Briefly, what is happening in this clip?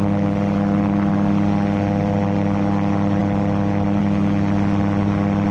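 Camera drone's motors and propellers hovering with a loud, steady hum of several tones.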